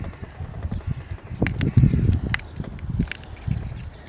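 Plastic case of a DJI Spark battery being worked back together by hand. A few sharp clicks and knocks come from the cover and tabs in the middle stretch, with rubbing and handling noise between; the cover is not yet seating fully.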